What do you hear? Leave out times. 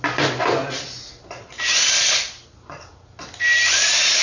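Cordless drill running in bursts as it drills pilot holes with a bit.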